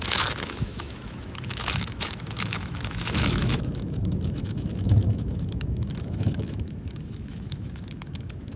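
Plastic snack packaging crinkling and crackling for about the first four seconds, then low rumbling handling noise with scattered faint crackles.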